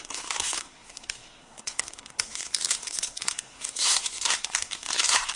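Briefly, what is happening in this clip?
Trading cards being handled and shuffled by hand.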